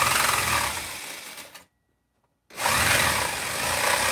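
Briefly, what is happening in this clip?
A small handheld power saw cutting along the edge of a model railroad layout's fascia. It runs in two long stretches.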